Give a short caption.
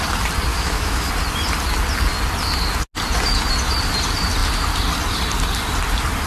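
Steady rushing hiss of water, like rain, over a low rumble.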